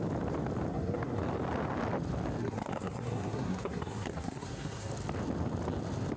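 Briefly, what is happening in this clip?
Wind buffeting the microphone over the steady low rumble of a moving vehicle.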